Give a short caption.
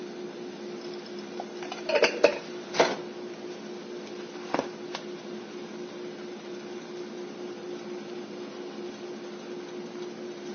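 Clinks and knocks of spice jars, containers and a spoon being handled beside a cast iron skillet, in short clusters over a steady hum.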